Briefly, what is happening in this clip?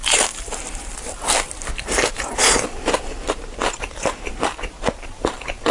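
Chewing a mouthful of crispy breaded fried chicken cutlet: a fast, irregular run of crunches and crackles.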